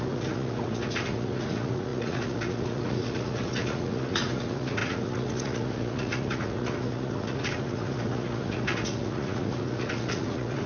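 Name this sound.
hum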